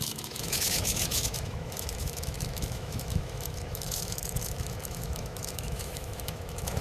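Strong wind buffeting the microphone in uneven gusts, with scattered rattling and scraping clicks.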